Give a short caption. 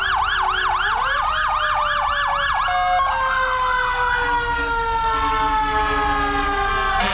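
Several emergency-vehicle sirens sounding at once: overlapping wails that sweep up and slowly fall.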